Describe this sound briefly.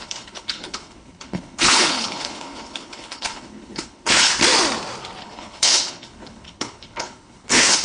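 Cordless impact wrench hammering out the bell-housing bolts of a VW 09A automatic transmission.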